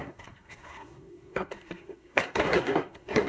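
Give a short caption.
Vegetables being picked up off a kitchen counter and dropped into a plastic basket.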